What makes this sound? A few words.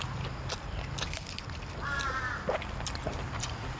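eating vegetables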